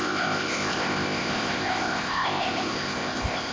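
A steady low hum over an even background noise, with faint wavering voice-like sounds in the background.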